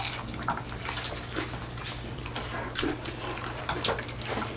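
Eating sounds: scattered short smacks and clicks of chewing tacos and sipping from cups.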